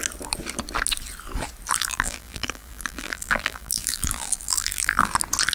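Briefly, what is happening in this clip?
Jelly candy being chewed right at the microphone, with a hand cupped around the mouth. It makes a dense, irregular run of quick wet clicks and squishes.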